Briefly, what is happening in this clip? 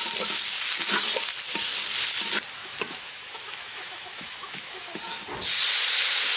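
Food frying in hot oil in a pan.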